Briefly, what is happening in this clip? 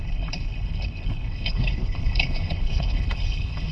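Irregular clicks and crackles from a clamp-on chassis microphone on the front sway bar link, played through the speaker of a Steelman wireless ChassisEar receiver, over steady road rumble inside a moving car's cabin.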